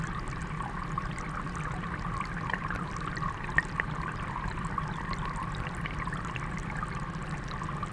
Walking Holme BlckplBridge
Water flowing underneath a footbridge.
Kirklees, UK, 29 May 2011